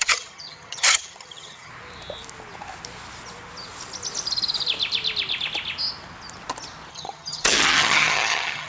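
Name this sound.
shotgun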